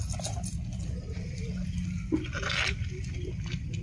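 Wire tongs picking a millipede out of dry leaf litter: soft rustling of dry leaves, a sharp click about halfway through and a brief scrape right after, over a steady low rumble.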